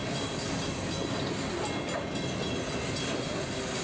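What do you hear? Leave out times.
Open-top coal hopper cars of a freight train rolling past: a steady, loud rumble of wheels on rail with clatter over the joints, and thin steady high-pitched tones riding over it throughout.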